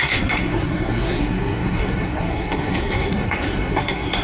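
Kitchen crockery and utensils clinking as they are handled: a quick cluster of clinks at the start, then a few scattered light clinks near the end, over a steady low hum.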